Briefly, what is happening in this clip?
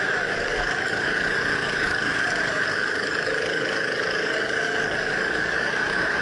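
Go-kart engine running continuously, heard from on board the kart, its pitch rising and falling with the throttle through the corners.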